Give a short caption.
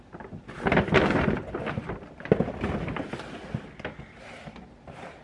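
Cardboard kids'-meal boxes being handled and opened: paperboard rustling and flaps being pulled open, with a couple of sharp knocks.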